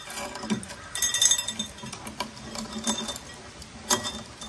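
Steel chain clinking and rattling against a 5-pound weight plate as the chain is threaded through the plate and the plate is hung on it, in a string of separate metallic clinks.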